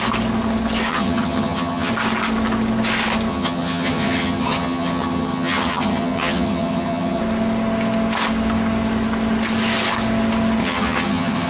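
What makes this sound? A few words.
footsteps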